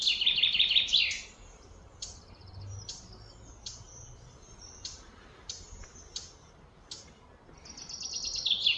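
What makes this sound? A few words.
bird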